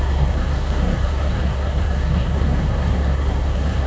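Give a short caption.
Steady drone of an aircraft's engine heard from inside the cabin in flight, a deep hum with a few steady higher tones over it.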